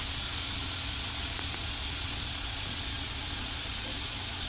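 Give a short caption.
Marinated pomfret sizzling and steaming on a stovetop grill-and-steam pan with water in its base.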